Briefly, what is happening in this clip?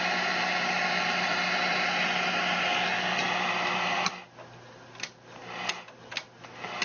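Steady hissing static with a buzzing hum from a vintage tube TV's speaker, tuned to no signal.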